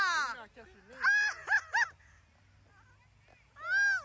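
High-pitched wordless cries and exclamations from players reacting to a tossed ball: a long falling cry at the start, three short rising-and-falling cries a second or so in, and another near the end.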